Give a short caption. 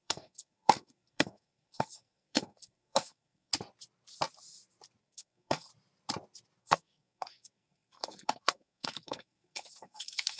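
Rubber stamp on a clear mounting block being inked on an ink pad and pressed again and again onto paper.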